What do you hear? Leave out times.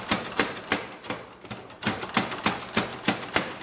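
Massey 1cwt overhanging spring power hammer forging red-hot steel.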